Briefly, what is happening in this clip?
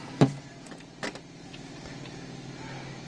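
Steady low engine hum, like a motor vehicle idling in the street.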